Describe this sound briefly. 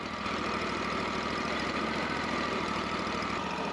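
Wood-Mizer LT40 portable sawmill running steadily.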